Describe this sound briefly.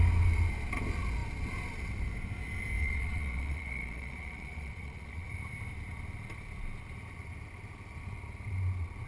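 BMW motorcycle being ridden, engine and wind noise getting quieter as it slows down.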